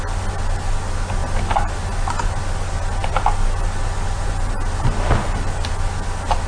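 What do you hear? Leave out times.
A few scattered clicks and taps of a computer mouse and keyboard as a number is typed into a field, over a steady low hum.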